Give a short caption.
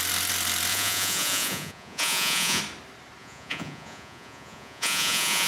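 Cordless drill boring into a wooden door-frame piece, running in bursts.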